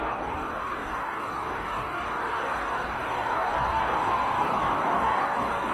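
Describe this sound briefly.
Jet airliner coming in to land.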